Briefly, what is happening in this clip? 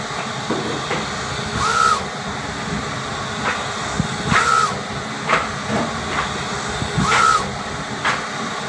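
UV flatbed printer running with a steady hiss.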